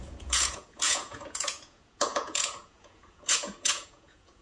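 A screwdriver working the tight screws of a motorcycle handlebar switch housing: a series of about seven short scraping noises in the first four seconds.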